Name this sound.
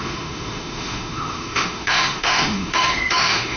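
hammer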